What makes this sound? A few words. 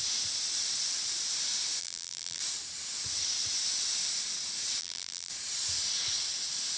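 airbrush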